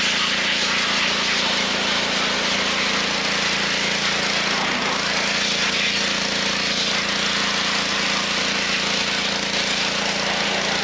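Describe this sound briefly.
Pressure washer running steadily, its motor humming under the hiss of the water jet as it rinses foaming degreaser off an engine bay.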